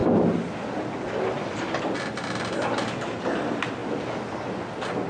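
Knocks and scrapes of people moving about a darkened stage during a scene change. There are two louder thuds just after the start, then scattered light clicks and soft shuffling.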